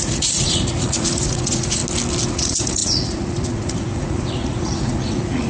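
Puppies' claws and paws pattering and scratching on a concrete deck littered with dry leaves, in scattered light clicks that are busiest in the first three seconds. Faint high chirps come later, over a faint steady hum.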